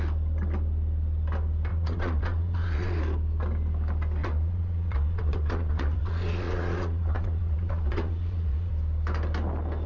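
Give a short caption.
Flatbed trailer strap winches being tightened with a steel winch bar: irregular clicks, clanks and knocks of the bar and the winch ratchet, over a steady low hum of an idling truck engine.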